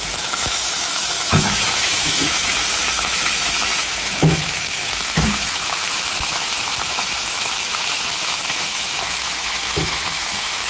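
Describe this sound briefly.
Raw marinated chicken pieces sizzling in hot olive oil and browned onion in a stainless steel pot: a loud, steady hiss, with a few short knocks scattered through it.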